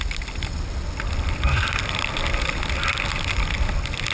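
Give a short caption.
Skis running through deep powder snow.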